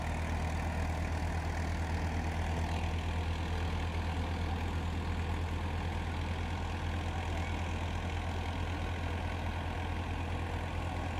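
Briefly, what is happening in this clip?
Tractor diesel engine running steadily with an even low drone.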